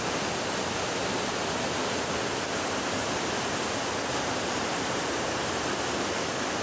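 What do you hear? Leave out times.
The Roaring River's whitewater cascading over boulders at the Alluvial Fan waterfall: a loud, steady rush of falling water.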